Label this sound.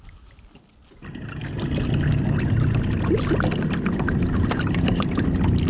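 boat motor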